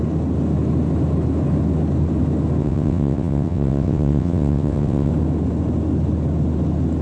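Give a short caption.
Jet airliner in flight, heard from inside the cabin: a steady, even rush of engine and airflow noise, deep and unchanging.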